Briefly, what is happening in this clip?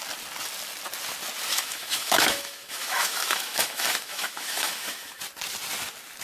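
Plastic bubble wrap being peeled back and handled, crinkling and rustling unevenly.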